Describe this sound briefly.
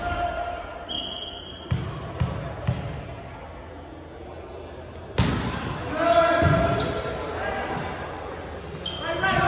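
Volleyball game in a reverberant gymnasium.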